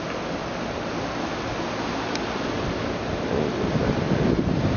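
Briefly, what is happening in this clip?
Hurricane-force wind blowing steadily through trees and shrubs.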